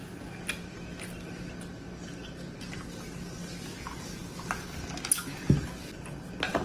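Close-miked chewing and wet mouth sounds of someone eating squid, with small clicks over a steady low hum, then a sip of water. A short low thump comes a little before the end.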